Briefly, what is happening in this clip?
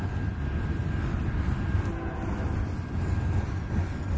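Freight cars of a passing train rolling by close at hand with a steady low rumble.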